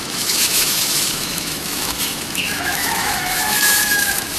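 A rooster crowing, one long drawn-out call from about halfway through to near the end, over a steady hiss of background noise and faint scraping of a knife through durian husk.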